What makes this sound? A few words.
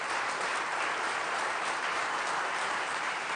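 applause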